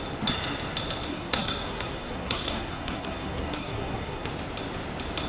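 Light metallic clicks and clinks, about a dozen spread irregularly, each ringing briefly: metal parts of a dial indicator and its stand being handled while the gauge is set to zero against the tool shank.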